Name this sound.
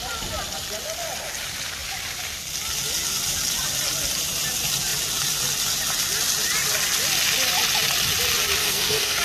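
fountain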